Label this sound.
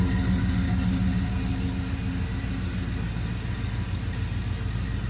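car engine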